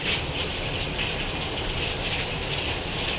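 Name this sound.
rain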